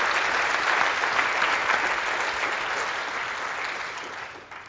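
Audience applauding, a dense patter of many hands clapping that tapers off and dies away near the end.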